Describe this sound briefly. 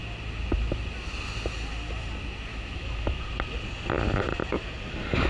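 Steady low rumble of Niagara Falls and wind on the microphone.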